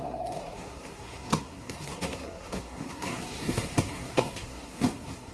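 Roller skate wheels rolling on a concrete slab, a steady rumble broken by several sharp clacks as the skates strike and turn.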